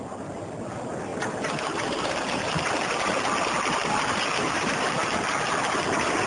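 Crowd applauding, swelling from about one and a half seconds in.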